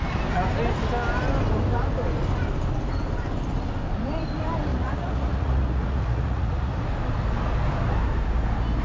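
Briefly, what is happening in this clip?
Street traffic noise: motor vehicles on a cobblestone street.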